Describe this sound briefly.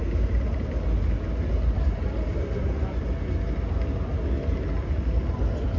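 DB class 1440 (Alstom Coradia Continental) electric multiple-unit train rolling past, wheels rumbling on the rails with a faint steady whine from its electric drive.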